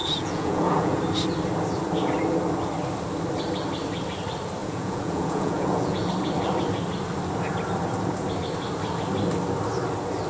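Swinhoe's white-eyes calling: thin high chirps scattered throughout, with short twittering phrases about two and a half, five and a half and eight and a half seconds in, over a steady low buzz.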